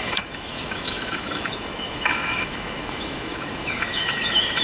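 Songbirds singing in woodland: a quick run of high, falling notes about a second in and more chirping phrases near the end, over a quiet background. A single sharp click comes just before the first birdsong.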